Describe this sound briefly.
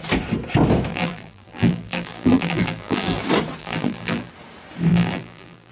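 A heavy sheet of type X drywall being lifted and pushed up against wooden ceiling framing: irregular knocks, bumps and scrapes as the board catches on a nail in the wall and is worked into place.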